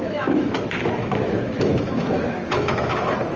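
Indistinct background voices murmuring in a large hall, with a few sharp clacks, the clearest about half a second in and about two and a half seconds in.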